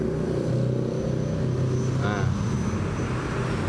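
SGM Diablo supermoto's mildly tuned 230 cc single-cylinder engine (ported and polished, with a changed cam) idling steadily.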